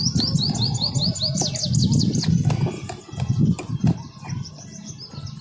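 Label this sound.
bird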